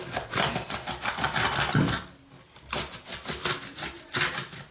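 A cylindrical salt canister shaken and turned in the hands, the salt inside rattling in two runs of quick clicks, with a louder knock about two seconds in. The salt isn't pouring because the canister's spout is barely open.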